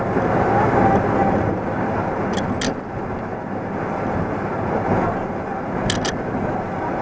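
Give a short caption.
Steady engine and road noise heard inside the cab of a truck cruising at highway speed, with a few light clicks or rattles scattered through it.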